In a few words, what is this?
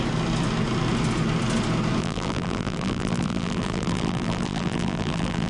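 machine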